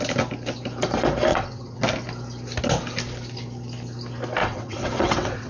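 Pairs of scissors clinking against a tin can and each other as they are put into it: about half a dozen separate sharp clinks and knocks, spread out with pauses between.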